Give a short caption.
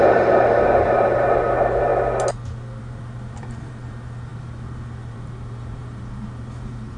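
The long reverb-and-delay tail of a man's voice from a monitored mic, ringing on and fading slowly.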